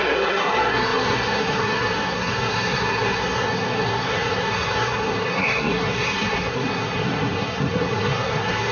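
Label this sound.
freight train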